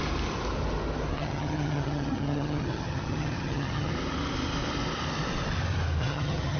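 A steady distant engine drone with a hiss that slowly sweeps up and down, and one faint tick about a second in.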